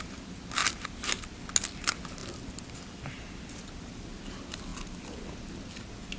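Chopsticks clicking against a small bowl as food is picked up and eaten: a handful of light clicks in the first two seconds or so, then faint chewing.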